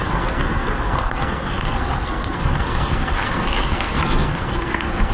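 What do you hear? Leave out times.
Tyres rolling fast over a gravel road, a steady crackling crunch with scattered sharp ticks of stones.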